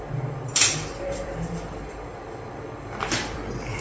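Two brief sharp clicks, a loud one about a second in and a fainter one near three seconds, over a faint low voice in the first couple of seconds.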